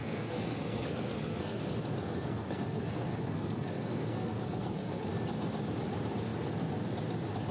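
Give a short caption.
Small rice harvester running steadily under load as it cuts standing rice, its engine noise mixed with a fast, continuous clatter from the cutting and reel mechanism.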